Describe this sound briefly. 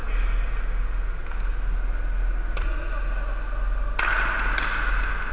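Floor-hockey play in a gymnasium: several sharp knocks of plastic sticks and ball.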